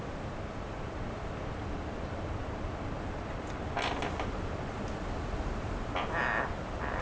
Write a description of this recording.
A recording of an abandoned building doorway, listening from the inside out. Soft wind and distant city hum is interrupted by a cracking door. Recorded with ZOOM H5.